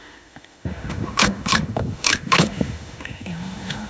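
Wind noise on the microphone with indistinct low voices, and four sharp clicks in quick succession a little over a second in.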